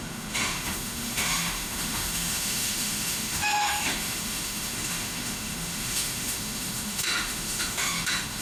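Potatoes sizzling in hot oil in a frying pan, crisping up as homemade chips, with a metal spoon clinking and knocking against the pan a dozen or so times as they are stirred and lifted out.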